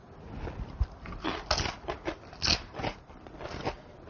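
Tortilla chips crunching as they are bitten and chewed: an irregular series of crisp crunches beginning about a second in.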